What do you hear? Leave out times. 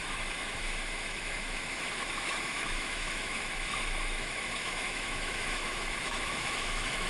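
Whitewater rapids rushing steadily around a kayak, swelling and easing as the boat runs through.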